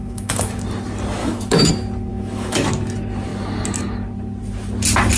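Hard plastic spiral cable wrap being worked by hand onto a rubber hydraulic hose: scattered clicks and rustles, the loudest about two seconds in and a cluster near the end, over a steady low hum.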